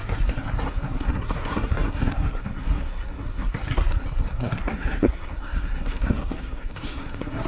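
Mountain bike rattling over a rough trail, with many irregular knocks and clicks from the bike and tyres, over a steady low rumble of wind on the microphone.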